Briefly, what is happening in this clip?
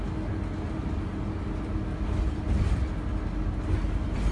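Inside a Scania OmniCity single-deck bus under way: the diesel engine and driveline drone steadily, the engine note shifting a few times as the bus changes speed.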